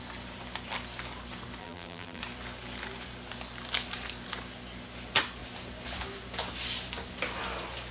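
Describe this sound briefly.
Plastic food packaging crinkling and rustling with scattered sharp clicks as raw chicken thighs are taken out of their tray and handled.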